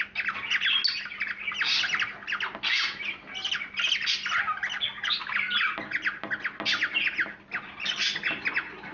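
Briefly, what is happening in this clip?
A group of cockatiels squawking and chattering continuously, many calls overlapping with no pause, over a faint steady low hum.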